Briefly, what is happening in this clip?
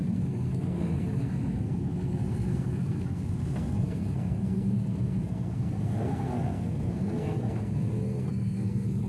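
Several racing touring car engines idling loudly at low speed. The pitch rises and falls several times as the throttle is blipped.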